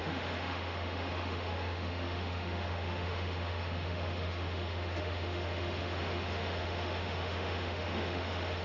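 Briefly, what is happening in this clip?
Freightliner semi truck's diesel engine idling, a steady low hum close by behind the cab, with a constant hiss over it.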